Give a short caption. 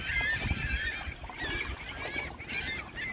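A large flock of gulls calling, many short calls overlapping one another without pause, over a low rumble.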